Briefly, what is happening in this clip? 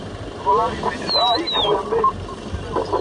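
People talking in the background, with two short high whistles that slide down in pitch.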